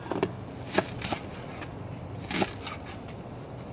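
Kitchen knife chopping parsley on a wooden cutting board: a few scattered knocks.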